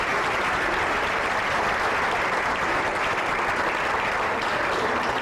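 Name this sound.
applause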